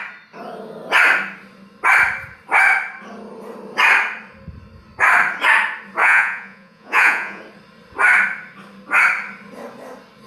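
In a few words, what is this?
dog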